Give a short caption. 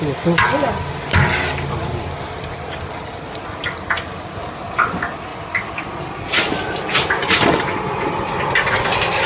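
Irregular clinks and knocks of a mesh strainer and utensils against metal woks and a colander as boiled noodles are stirred and moved, over a steady hiss.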